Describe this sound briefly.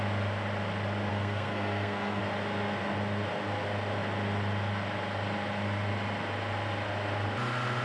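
Boat engine running steadily under way, a low hum over a steady rushing noise.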